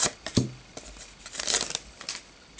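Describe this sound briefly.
Foil wrapper of a Pokémon TCG booster pack being torn open and crinkled in the hands.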